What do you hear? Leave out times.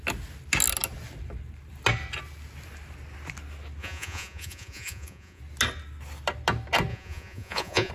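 Hand socket ratchet clicking and steel parts clinking as bolts are fitted and tightened on a headlight assembly's support brackets. The clicks and knocks come in irregular clusters over a steady low hum.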